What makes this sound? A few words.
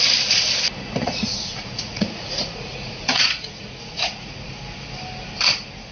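tap water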